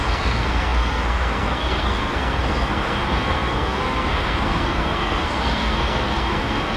Covered outdoor space, Dnipro, Ukraine - Covered outdoor space [Dnipro]